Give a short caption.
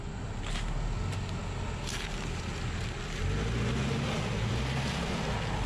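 Engine of a first-generation Mitsubishi Pajero pulling under load as the 4x4 climbs a sandy slope. It grows louder.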